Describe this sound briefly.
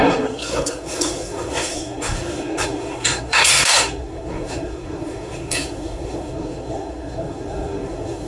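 Kitchen clatter of dishes and utensils being handled.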